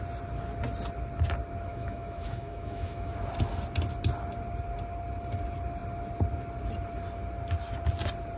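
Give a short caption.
Plastic Lego bricks being handled and pressed together.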